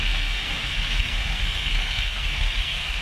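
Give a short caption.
Motorcycle riding on the road: steady wind and road noise with the engine running underneath.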